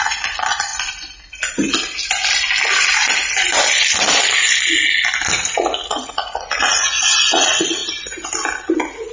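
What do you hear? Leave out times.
Cabbage and quail eggs frying in oil in a wok.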